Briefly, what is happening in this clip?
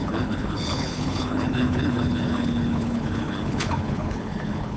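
Cabin noise of a car being driven: a steady low rumble of engine and tyres with a faint engine hum that drifts slightly in pitch. Scattered light clicks and short, faint high tones come and go over it.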